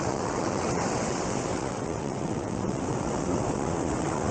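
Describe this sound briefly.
Sea surf breaking on the beach: a steady, even rush of waves washing up the shore.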